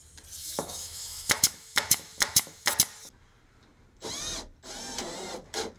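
A run of sharp clicks in the first half, then a cordless Milwaukee drill driver running in two short bursts, speeding up and slowing down as it drives screws through wooden trim, followed by a few more clicks.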